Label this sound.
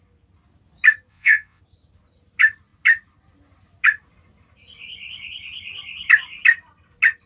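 bulbul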